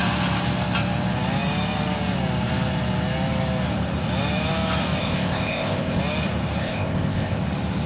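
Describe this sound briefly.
A chainsaw running in bursts.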